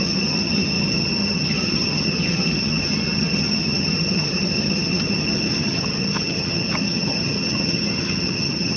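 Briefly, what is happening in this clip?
Steady, unbroken high-pitched insect drone, one held tone with a fainter overtone above it.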